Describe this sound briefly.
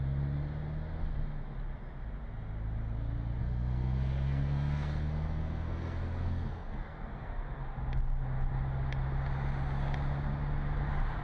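2013 Hyundai Veloster Turbo's turbocharged four-cylinder engine, heard from inside the cabin through a Solo Performance V-Mach 2N1 cat-back exhaust with the resonator on, accelerating onto the highway.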